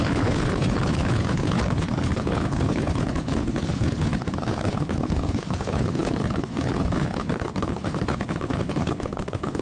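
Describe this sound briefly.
Fireworks display: a dense, unbroken barrage of shells bursting and crackling.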